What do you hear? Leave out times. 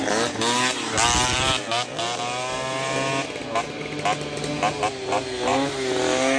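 Small single-speed moped engines, modified for the rally, revving as riders pass one after another. Their pitch rises and falls several times.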